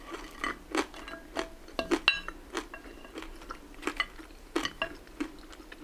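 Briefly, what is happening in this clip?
Close-miked biting and chewing of crispy crinkle-cut fries: a run of sharp, irregular crunches.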